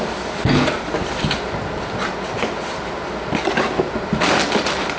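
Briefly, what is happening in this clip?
Cardboard Priority Mail box being handled and folded on a table: scattered knocks, taps and rustles of cardboard.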